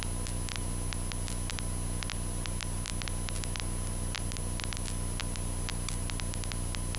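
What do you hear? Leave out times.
Steady low hum with constant fine crackling static, as heard on the intercom audio feed of a Cessna 152 in flight, the cockpit noise muted by the headset's microphone.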